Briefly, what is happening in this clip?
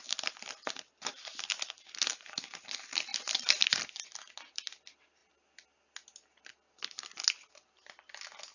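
Clear plastic card sleeves crinkling as trading cards are handled and slipped into them.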